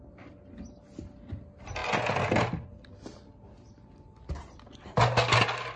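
Horse treat ball, a hollow plastic ball with treats inside, rattling as a horse noses and pushes it about on straw bedding. Two longer rattling spells about two and five seconds in, with light clicks between.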